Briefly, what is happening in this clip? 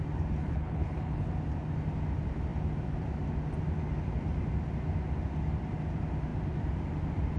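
Volvo FH 500 truck running at speed, its 13-litre straight-six diesel and tyres giving a steady low drone.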